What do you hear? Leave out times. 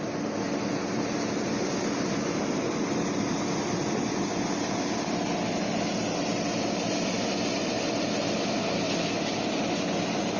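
Paddy threshing machine running steadily: a continuous mechanical drone holding several steady hum tones.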